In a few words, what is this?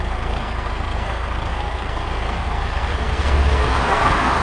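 road traffic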